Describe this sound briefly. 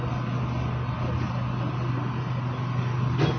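Steady low mechanical hum, like a running motor or engine.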